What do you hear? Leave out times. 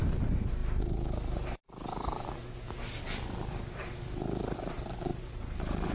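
A domestic cat purring.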